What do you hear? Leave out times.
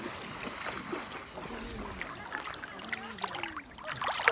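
Shallow lake water lapping and splashing lightly.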